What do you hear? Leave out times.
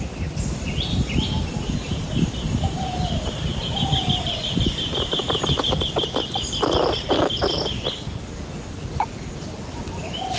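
Birds calling.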